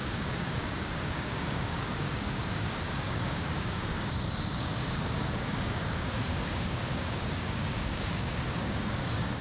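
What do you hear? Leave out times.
Loud, steady rush of a waterfall plunging into a pool, heard up close. Its tone changes abruptly several times.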